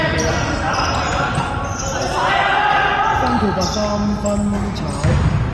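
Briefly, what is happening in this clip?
Basketball play on a hardwood court in a large, echoing gym: players' voices calling out.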